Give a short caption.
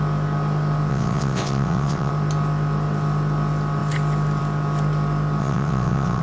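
Steady electrical hum of surgical equipment in a veterinary operating room, a low drone with fainter higher tones held at an even level, broken only by a few faint clicks.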